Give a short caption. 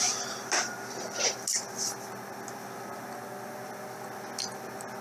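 Soft rustling and a handful of sharp clicks and knocks as a person moves back from the camera and settles into a chair.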